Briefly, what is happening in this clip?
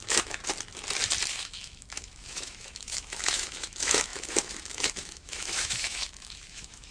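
Foil trading-card pack wrappers (Donruss Optic baseball packs) being torn open and crumpled by hand: irregular crinkling and tearing rustles, one after another.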